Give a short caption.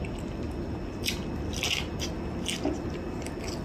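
Biting and chewing kernels off a cob of cooked corn.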